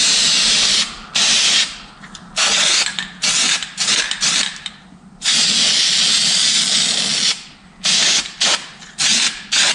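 Aerosol can of black spray paint hissing in bursts: a few long sprays of one to two seconds between many short puffs. Near the end the spraying stops.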